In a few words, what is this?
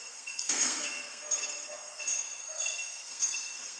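metal impact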